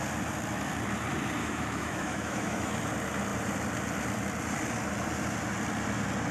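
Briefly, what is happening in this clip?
Tractor engine driving a Farm Mate FM-72 rotary mulcher through dry straw stubble, the rotor shredding the straw; a loud, steady machine noise.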